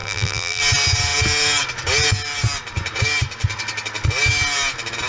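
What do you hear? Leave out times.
Two-stroke 50cc CobraMoto motocross bike engine revving hard, its pitch rising and falling over and over as the throttle is worked through the track, with wind buffeting the helmet-mounted camera's microphone.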